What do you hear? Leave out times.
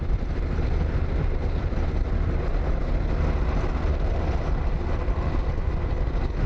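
Kawasaki GTR1400 touring motorcycle's inline-four engine running at steady cruising speed, mixed with a steady wind rush and rumble over the helmet camera's microphone.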